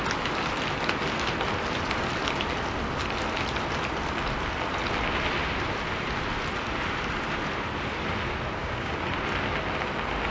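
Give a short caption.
Calm, steady rain: an even hiss of many drops with scattered light ticks.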